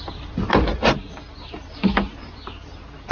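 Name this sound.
plastic panel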